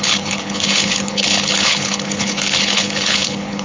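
Clear plastic packaging bag crinkling in irregular rustles as an accessory is pulled out of it, over a steady low hum.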